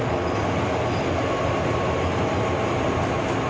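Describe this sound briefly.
MTR Island Line M-Train electric metro train running between stations, heard from inside the car: a steady rumble of wheels and running gear with a faint steady whine over it.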